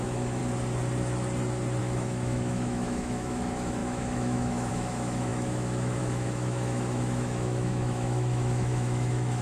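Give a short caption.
Passenger motorboat's engine running steadily at cruising speed, a constant low drone that holds one pitch throughout.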